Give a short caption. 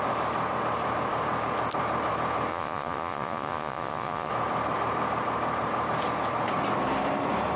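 Cummins ISC straight-six diesel of a 2002 Blue Bird CS transit bus, heard from inside the cabin.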